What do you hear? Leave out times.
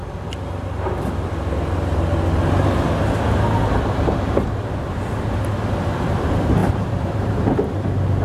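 Engine of a moving vehicle running steadily, heard from on board, a low steady hum under continuous running noise.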